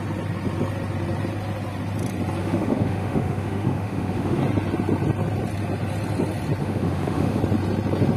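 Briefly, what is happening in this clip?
Diesel engines of a Mahindra 585 DI tractor and a JCB backhoe loader running steadily together while the backhoe works.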